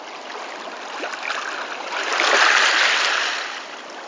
Soundscapes > Nature
Waves Lapping On The Shore
Waves lapping at the edge of the sea. Recorded on a phone.